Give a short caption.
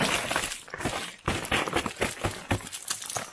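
Stiff, ice-crusted canvas snowmobile cover being grabbed and dragged off the machine: irregular crinkling, scraping and crunching of frozen fabric and ice.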